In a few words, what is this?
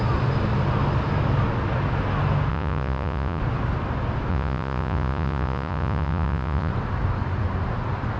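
traffic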